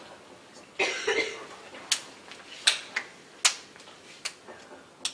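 A person coughs once about half a second in, followed by about six sharp, separate clicks and knocks over the next few seconds.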